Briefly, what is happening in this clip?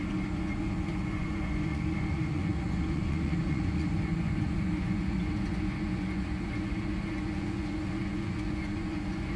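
Steady drone inside the cabin of a Boeing 767-300ER taxiing on its jet engines.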